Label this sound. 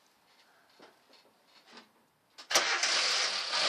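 car engine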